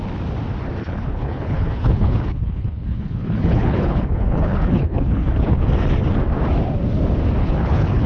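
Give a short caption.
Wind rushing over the camera microphone of a skier at speed, with skis scraping and chattering on firm, tracked snow.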